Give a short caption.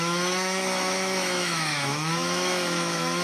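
Mitsubishi TL261 26cc two-stroke brush cutter engine running.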